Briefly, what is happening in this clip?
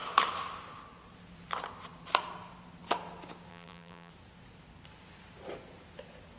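Plastic dust bin and filter of a Novete handheld vacuum being handled and knocked while emptied over a plastic wastebasket.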